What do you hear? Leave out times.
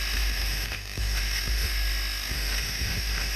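Radio static: a steady hiss.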